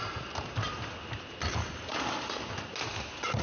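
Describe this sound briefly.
A badminton rally.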